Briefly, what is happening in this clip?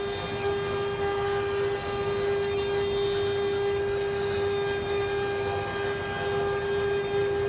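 CNC router spindle running with a steady whine while a fine engraving bit carves into a wooden spindle, with the noise of the bit cutting the wood.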